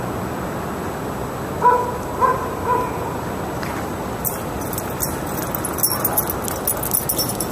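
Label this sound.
dog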